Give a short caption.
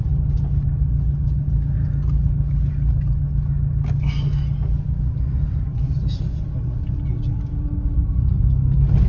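Car engine and road noise heard from inside the cabin while driving on a winding hill road.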